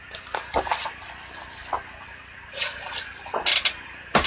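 Colouring books being handled: a few light taps and knocks, then quick rustles of paper and book covers sliding, the loudest near the end.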